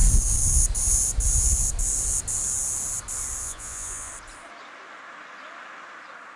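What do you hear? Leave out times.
Cicadas singing.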